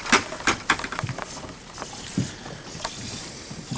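Scattered clicks and knocks from a boat's floor storage hatch and lid being handled, several in quick succession in the first second and a few more later, over a faint hiss.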